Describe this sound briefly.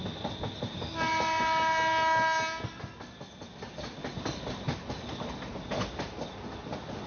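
Express train running at speed, heard from an open coach door.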